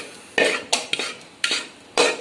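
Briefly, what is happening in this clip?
A ladle knocking and scraping against a metal kadai as thick kurma is scraped out into a plastic container, about eight sharp knocks at an even pace.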